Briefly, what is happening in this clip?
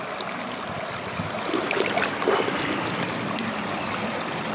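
Shallow mountain river running over stones: a steady rush of water, broken by a few sharp clicks and knocks as the plastic waterproof camera bag is handled.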